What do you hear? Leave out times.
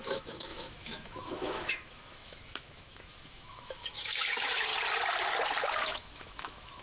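Water poured from a metal bowl into a metal pot.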